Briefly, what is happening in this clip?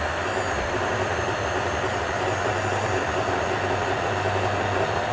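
DeWalt FlexVolt battery chainsaw fitted with a ripping chain, cutting lengthwise along the grain of a hardwood log and running steadily under load.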